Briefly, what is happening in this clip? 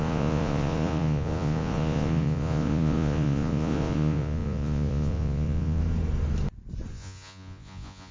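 BMW E30's M30B35 straight-six engine revving hard under racing load, its pitch climbing and falling again and again through the gears.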